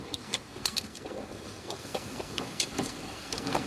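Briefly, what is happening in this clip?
Scattered sharp clicks and clinks of metal tongs and chopsticks against clam and scallop shells on a charcoal grill's wire mesh, over a faint steady hiss.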